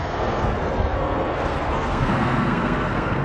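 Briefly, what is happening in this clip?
Road traffic.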